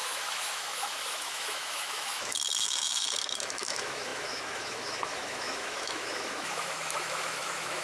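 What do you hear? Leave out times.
Steady rush of running river water, with a few faint clicks.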